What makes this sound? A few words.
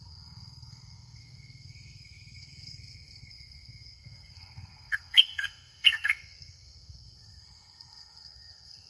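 bulbul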